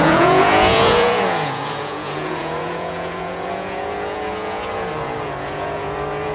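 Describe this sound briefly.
A race vehicle launching hard and accelerating away down a drag strip. Its engine pitch climbs steeply.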